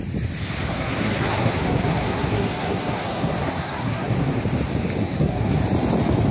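Small sea waves breaking and washing up a sand beach: a steady rushing hiss of surf that brightens about half a second in. Wind buffets the microphone underneath as a low rumble.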